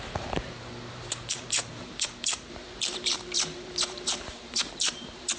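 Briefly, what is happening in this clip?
A dachshund's claws clicking on a tile floor as it walks.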